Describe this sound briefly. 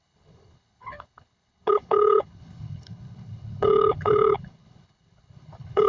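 Telephone ringback tone heard through a mobile phone's loudspeaker.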